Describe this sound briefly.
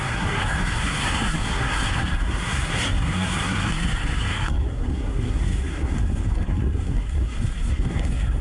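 Kubota DC108X combine harvester's diesel engine running steadily under load, a deep continuous rumble.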